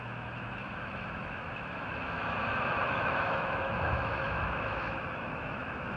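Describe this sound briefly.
LiftMaster electric gate opener driving a 20-foot steel sliding gate open: a steady mechanical hum and rolling noise.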